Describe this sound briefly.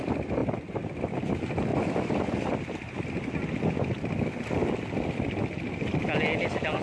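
Wind buffeting the microphone over sea waves washing against a rock breakwater.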